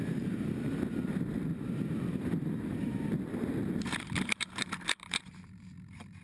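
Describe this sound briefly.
Onboard-camera sound of a twin-engine RC model plane landing on grass: a steady rush of wind and motor noise.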